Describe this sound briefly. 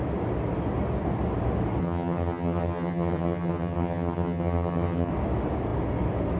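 MTR M-Train electric multiple unit running at steady speed through an underground tunnel, heard from inside the car at the doors: constant wheel-on-rail noise and car rumble, with no change in level.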